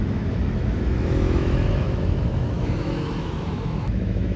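Street traffic passing close by: a motor vehicle's engine swells and fades about halfway through, over a steady low rumble.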